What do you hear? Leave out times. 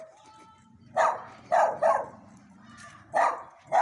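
A dog barking over and over.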